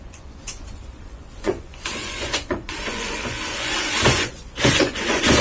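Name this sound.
appliance housing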